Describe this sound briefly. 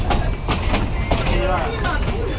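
Indistinct passenger chatter over the steady low rumble of a train carriage running along the track.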